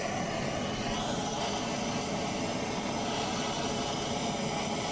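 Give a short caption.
Handheld propane torch burning with a steady hiss, its flame on a seized brake line fitting at a brake master cylinder to heat it loose.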